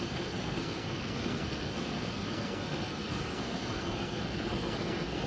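Glass grinding and polishing machinery running steadily: an even, loud mechanical roar with a thin, steady high whine.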